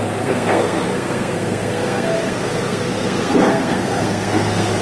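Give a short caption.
A steady machine hum with scattered metal clanks.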